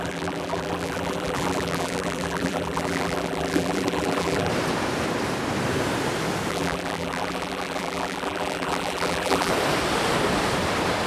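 Sea waves washing over shallow rocks below the bridge: a steady rushing surf that swells slightly near the end.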